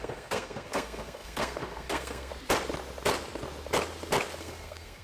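Firecrackers going off one after another in a ragged series of sharp bangs, roughly two a second.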